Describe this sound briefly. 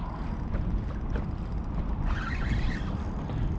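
Wind buffeting the microphone of a head-mounted action camera over choppy open water, a steady low rumble.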